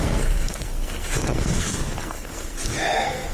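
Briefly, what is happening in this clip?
Handling noise from a soft-sided nylon bird carrier backpack being assembled: a few light knocks and fabric rustling.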